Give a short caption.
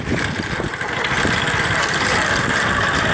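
Motor vehicle engine running steadily while riding along a dirt road.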